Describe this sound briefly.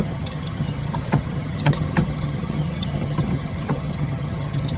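Scattered small clicks and rustles of spade-terminal wires being pulled off a 48-volt brake-light relay and handled.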